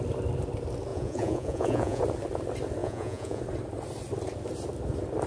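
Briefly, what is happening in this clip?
Wind buffeting the microphone over open water, a low uneven rumble, with a few sharp clicks.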